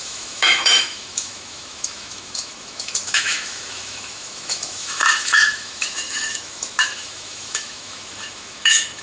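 Scattered metal clinks and scrapes of a slotted steel spatula against a steel bowl and an iron kadhai as chopped jaggery is scraped into the pan, the loudest pair about five and a half seconds in.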